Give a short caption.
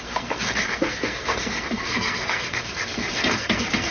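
Graphite of a Paper Mate Mirado Black Warrior #2/HB pencil scratching across paper in quick cursive strokes, faint and in short runs with brief pauses between words.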